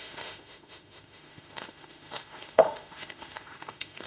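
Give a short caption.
Fork and spoon clinking against a plate while eating rice.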